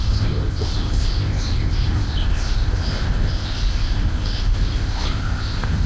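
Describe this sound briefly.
Small birds chirping repeatedly over a steady low rumble of city background.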